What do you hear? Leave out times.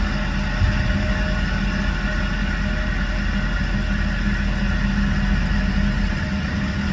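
Passenger train moving slowly through a station: a steady diesel engine drone with rumbling wheel and rail noise, heard from inside a carriage.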